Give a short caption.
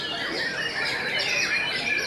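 Several white-rumped shamas singing at once, a dense, unbroken chorus of overlapping whistles and chirps.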